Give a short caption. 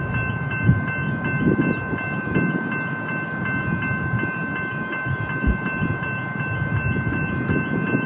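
Railway level crossing warning bells ringing steadily as the boom gates come down.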